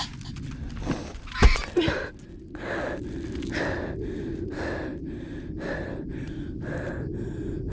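A man breathing hard in ragged gasps, about one breath a second, over a steady low rumble. A few sharp knocks come just before the gasping starts, the loudest just under one and a half seconds in.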